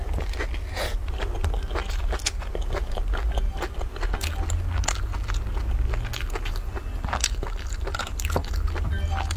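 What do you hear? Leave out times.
Close-miked eating: a mouth chewing soft steamed bun, with many short wet smacks and clicks over a steady low hum.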